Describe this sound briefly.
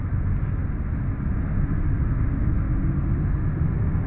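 Engine and road rumble of a coach bus heard from inside the passenger cabin, steady and low.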